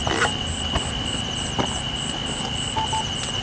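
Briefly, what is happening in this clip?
Night insects calling.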